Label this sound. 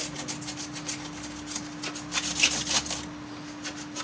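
brush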